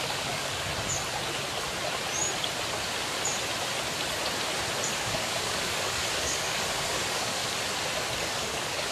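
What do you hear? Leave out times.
Steady rushing of a running stream.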